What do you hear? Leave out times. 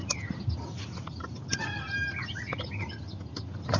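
A few sharp clicks as MC4 solar cable connectors are handled and snapped into the microinverter's input ports, with faint bird chirps in the background.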